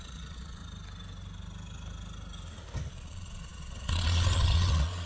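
Off-road vehicle's engine running steadily, then revving hard about four seconds in, its pitch rising, with a rush of hiss over it. A short knock is heard about two and a half seconds in.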